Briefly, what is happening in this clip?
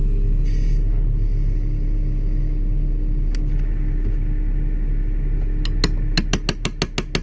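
Rapid metal ratchet clicks in several quick bursts from a hand-operated ratchet being pumped to tension the lifting rigging, over the steady running of a bucket truck's engine.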